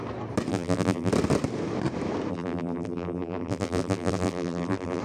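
Fireworks display: aerial shells bursting in rapid volleys of sharp crackling bangs, one cluster about half a second in and another about three and a half seconds in, over a steady rushing background.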